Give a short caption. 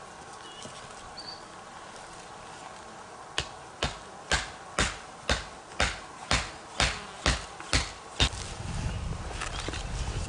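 Wood being chopped.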